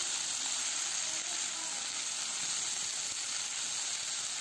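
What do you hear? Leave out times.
Zucchini cubes sizzling in hot oil in a nonstick frying pan while a silicone spatula stirs them, with a few light knocks.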